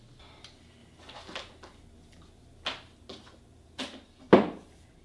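Brass snap fastener parts handled out of a small plastic bag and set down on a hard work surface: a soft rustle of the bag, then a run of sharp metallic clicks, the loudest near the end.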